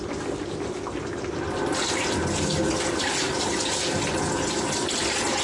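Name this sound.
water tap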